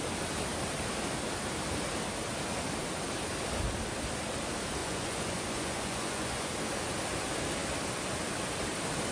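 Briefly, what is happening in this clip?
Steady rush of a waterfall, an even roar of falling water with no change in level.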